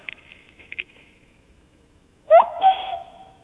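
A man imitating a cuckoo's call by blowing a whistle-like note through his hands or mouth, heard over a telephone line. One call comes about two and a half seconds in: a short rising note that settles into a steady held tone, with breathy noise. Faint clicks on the line come before it.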